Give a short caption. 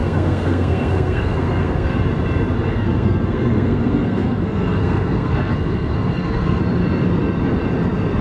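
Amtrak passenger train approaching and running past, a continuous loud rush of wheels on rail as the coaches go by.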